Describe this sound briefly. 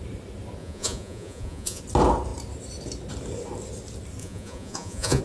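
A few scattered knocks and clicks.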